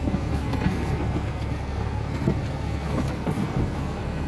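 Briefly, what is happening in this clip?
Vehicle engine running with a steady low drone, heard from inside the cab as it drives slowly through floodwater on a road.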